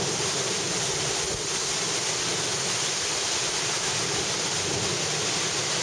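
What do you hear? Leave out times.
Heavy wind-driven rain in a violent windstorm.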